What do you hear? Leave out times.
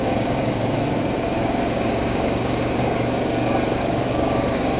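Yamaha Kodiak 700 ATV engine running steadily at an even cruising speed along a dirt trail, heard up close from the rider's seat. Its pitch stays almost level, with only slight wavering.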